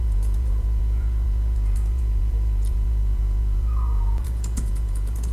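Steady low electrical hum in the recording, with scattered faint clicks that cluster about four and a half seconds in.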